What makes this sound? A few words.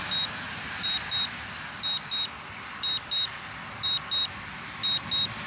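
controller beep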